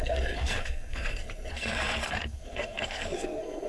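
Underwater sound heard through a GoPro's waterproof housing: a muffled low rumble of water moving around the camera, a few light knocks, and a brief rush of hissing water about two seconds in.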